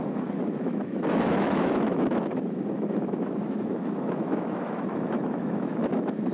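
Wind buffeting the microphone from a moving vehicle: a steady rush, with a stronger gust about a second in.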